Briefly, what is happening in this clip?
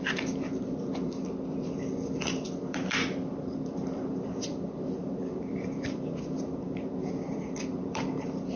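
A quiet room with a steady low hum and scattered small clicks and taps.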